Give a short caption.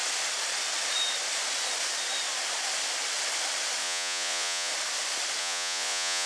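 Waterfall pouring over stepped rock ledges into a shallow river: a steady rush of falling water.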